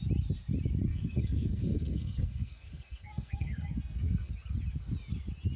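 Wind buffeting the microphone in uneven gusts, with birds chirping faintly in the background.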